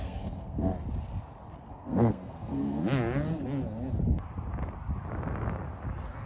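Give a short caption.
Motocross bike engine revving up and down through the gears on a dirt track.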